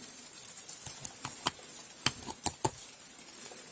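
Granular smokeless gunpowder pouring from a small metal powder measure into a glass jar, a faint rustle with several light clicks and taps in the middle.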